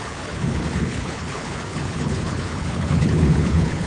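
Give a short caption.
Steady rain falling on a lake's surface.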